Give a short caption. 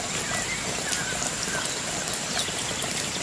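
Rain falling.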